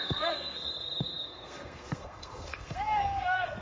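A football thumping three times, about a second apart, as it is kicked or bounced, with children shouting on the pitch.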